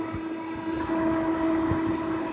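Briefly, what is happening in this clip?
Snack vending machine's refrigeration unit running, its compressor and condenser fan giving a steady pitched hum that swells and fades. Low knocks and rumbles come and go over it.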